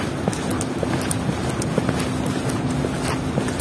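Footsteps of someone walking on a paved pavement: sharp, irregular heel clicks, about two to three a second, over a steady background of city noise.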